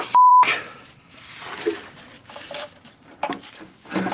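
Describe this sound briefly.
Irregular metal clanks, knocks and scrapes as a manual gearbox is wrestled free from under the car.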